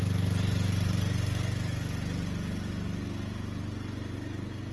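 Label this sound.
lawn mower engine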